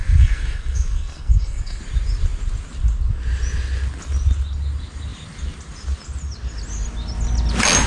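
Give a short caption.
Low, uneven rumble of wind on the microphone with some handling rustle.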